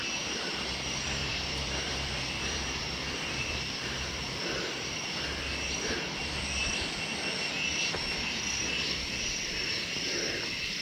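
Steady chorus of insects shrilling in tropical forest, with a low steady rumble underneath.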